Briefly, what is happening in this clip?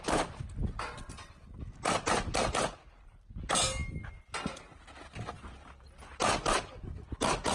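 Pistol gunshots fired in quick strings.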